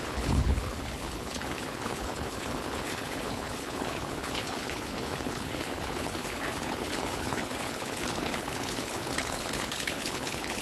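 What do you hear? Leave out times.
Steady rain falling on hard surfaces, a dense run of small drop ticks over an even hiss.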